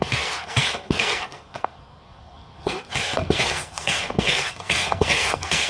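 Hand air pump worked in quick, even strokes, about two or three a second, each a rasping rush of air with a click. The pumping stops for about a second, about one and a half seconds in, then goes on.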